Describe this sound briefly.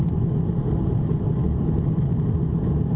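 Steady cabin roar inside a Boeing 777-300ER during its climb near 30,000 ft: engine and airflow noise from the GE90-115B turbofans, heard through the fuselage at a window seat. A low, even rumble that does not change.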